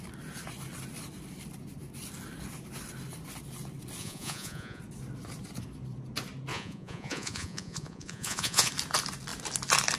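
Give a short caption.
Baseball cards handled softly.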